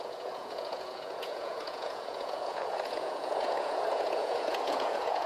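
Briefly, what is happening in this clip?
Model 060 EA electric locomotive and passenger coaches running on sectional track: a steady whirr of motor and wheels with a few light clicks.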